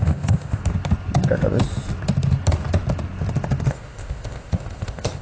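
Typing on a computer keyboard: an irregular run of key clicks, some strikes sharper than others.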